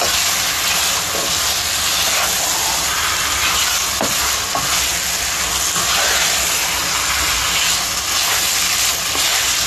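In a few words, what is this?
frying food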